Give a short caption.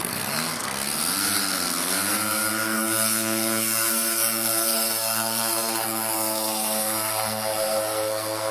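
The twin DLE 35 single-cylinder two-stroke gasoline engines of a 1/8-scale C-47 model airplane, running at low throttle.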